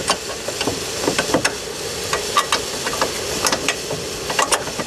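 Irregular metallic clinks and knocks as a bolt is worked into the new strut's lower bracket and the steering knuckle, over a faint steady hum.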